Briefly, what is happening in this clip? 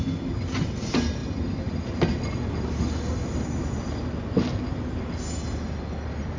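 Broad-gauge passenger coaches rolling past close on a curve.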